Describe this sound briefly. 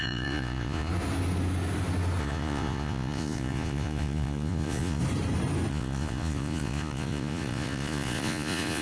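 Norfolk Southern diesel locomotives drawing closer and passing with a deep, steady engine drone.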